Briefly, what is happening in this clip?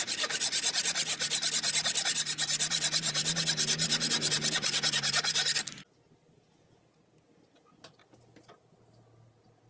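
Handsaw cutting a protruding wooden plug flush with a wooden surface, in rapid back-and-forth strokes.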